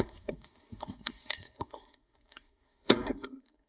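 Repeated clicking of the switch and knocks at the housing of an electric trailer tongue jack, with a louder knock about three seconds in. The jack is balky: it won't run reliably from the switch and only moves when the housing is smacked.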